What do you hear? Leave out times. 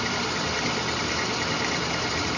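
VHS tape rewinding in a DVD/VCR combo deck.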